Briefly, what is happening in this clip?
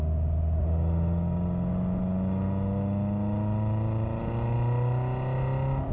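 Exhaust note of a Lotus Elise S3's 1.6-litre Toyota four-cylinder engine driving along.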